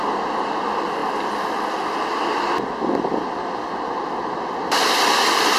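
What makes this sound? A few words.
fountain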